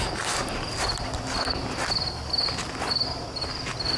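Insects chirping in a high, pulsed trill that repeats about twice a second, with a few footsteps in the first couple of seconds.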